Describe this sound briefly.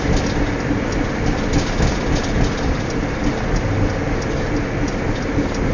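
Steady road and engine noise of a truck cruising at about 40 mph on a highway, heard inside the cab, with frequent light ticks over the rumble.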